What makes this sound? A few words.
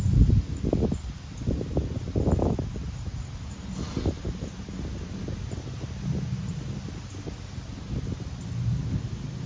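arrow impact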